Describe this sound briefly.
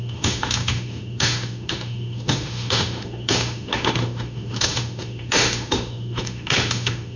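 Ratchet wrench clicking in quick runs, with short pauses between, as the transmission's case bolts are snugged down one after another. A low steady hum lies underneath.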